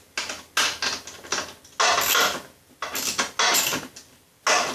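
Irregular metallic clinks and rattles of a riding mower's seat mounting bolts and nuts being fumbled into place under the seat, in short uneven bursts with pauses between.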